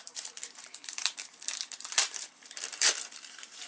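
Cellophane wrapper of a trading-card cello pack crinkling and tearing as it is pulled open and handled, a rapid run of crackles with two louder ones about two and three seconds in.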